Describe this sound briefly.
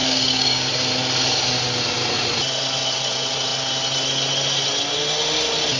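Abrasive cut-off saw cutting through metal.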